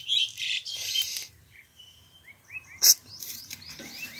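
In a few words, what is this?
birds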